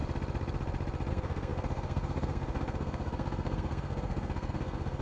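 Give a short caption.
Motor engine running steadily at idle, an even drone with no revving.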